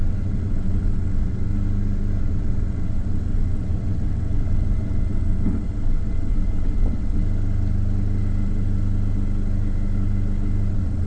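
Cyclone key-cutting machine's electric motor running with a steady low hum, with a couple of faint knocks in the middle as keys are handled in its clamps.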